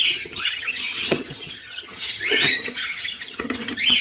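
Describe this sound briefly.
Caged budgerigars chirping and chattering.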